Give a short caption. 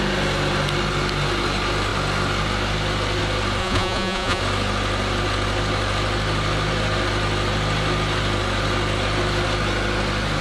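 A 2000 Honda CBR1100XX Blackbird's inline-four engine starts up and idles steadily.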